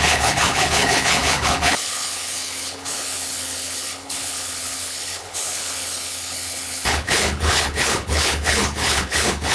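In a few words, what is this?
hand saw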